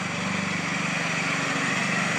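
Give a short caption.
Simplicity front-deck riding mower running steadily under load while cutting grass.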